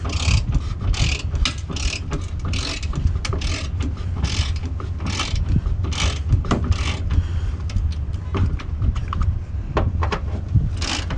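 Half-inch drive ratchet clicking in short bursts about twice a second as its long handle is swung back and forth on a tight 13 mm bolt, with a pause partway through before the clicking resumes. A steady low rumble runs underneath.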